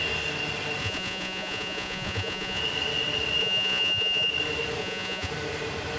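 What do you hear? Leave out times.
Norfolk Southern intermodal freight train rolling past car after car with a steady rumble. The wheels squeal high-pitched as they grind around the sharp curve.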